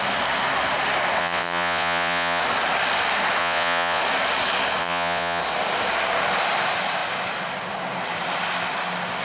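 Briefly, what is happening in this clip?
Lockheed C-130 Hercules' four turboprop engines running as it taxis.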